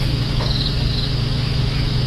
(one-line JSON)
{"title": "埔里鎮桃米里, Nantou County - Mountain night", "date": "2015-04-28 23:49:00", "description": "Birdsong, Frogs chirping", "latitude": "23.94", "longitude": "120.92", "altitude": "503", "timezone": "Asia/Taipei"}